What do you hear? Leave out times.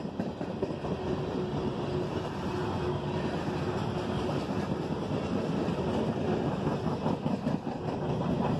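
Freight cars of a CSX train (tank cars, covered hoppers and boxcars) rolling past, their steel wheels rumbling and clicking rapidly on the rails without a break.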